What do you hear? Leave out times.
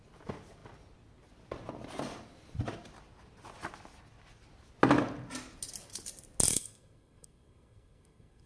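Box and packaging of an action figure being handled and opened: scattered taps, clicks and brief rustles of cardboard and plastic, with quiet pauses in between.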